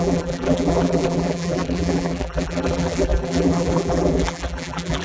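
Wind rushing over the microphone of a mountain bike riding fast downhill, mixed with the tyres rolling over dry fallen leaves and the bike rattling. There are a few sharp clicks about four seconds in.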